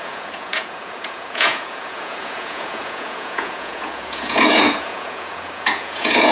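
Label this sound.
marking knife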